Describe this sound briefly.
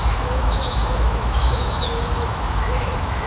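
Small songbirds singing.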